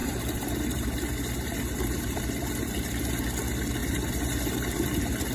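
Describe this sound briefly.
Pool equipment running: a steady low mechanical hum with water-circulation noise, unchanging throughout.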